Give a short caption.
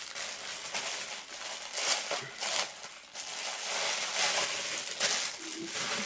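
Clear plastic packaging bags crinkling and rustling as a four-pack of bead necklaces is handled and opened, in a dense, irregular crackle that keeps going throughout.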